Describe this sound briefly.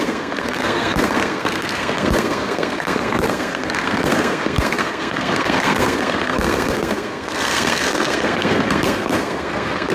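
Many fireworks and firecrackers going off at once.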